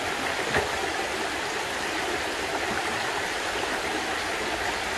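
Shallow mountain stream running over rocks, a steady rushing, with one light knock about a second in.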